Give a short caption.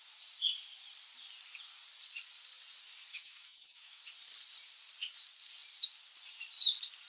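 American robin nestlings begging from the nest, a run of short, thin, high-pitched peeps that come in bunches.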